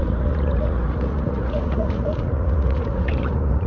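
Water sloshing steadily as someone wades through a shallow lake, with faint short beeps from a Minelab Equinox 800 metal detector as its coil is swept underwater.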